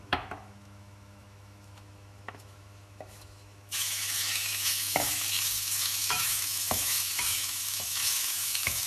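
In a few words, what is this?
frying food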